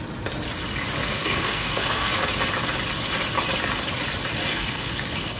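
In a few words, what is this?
frying food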